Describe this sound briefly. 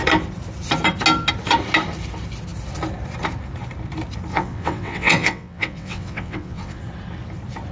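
Irregular small metal clicks and taps, with rubbing, as the turbo oil drain tube and its flange are handled and wiggled into place.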